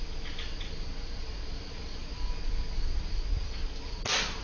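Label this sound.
air rifle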